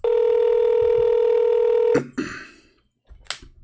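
Ringback tone of an outgoing phone call: one steady tone lasting about two seconds, then cutting off.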